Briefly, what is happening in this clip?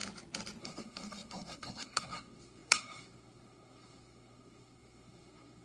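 Knife sawing through a cooked steak on a plate.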